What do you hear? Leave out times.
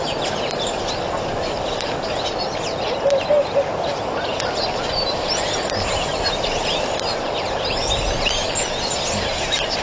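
Outdoor ambience of several birds chirping and calling over a steady hiss.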